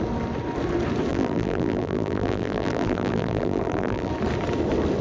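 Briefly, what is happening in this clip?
Electric unicycle riding over dirt singletrack: steady tyre rumble and wind on the microphone, with scattered small ticks and clicks and a faint steady whine.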